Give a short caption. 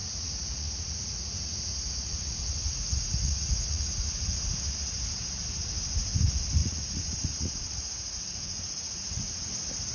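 A steady, high-pitched summer insect chorus, with scattered low rumbling thumps now and then.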